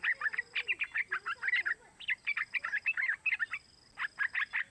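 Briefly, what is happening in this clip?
Young yellow-vented bulbul (trucukan) singing.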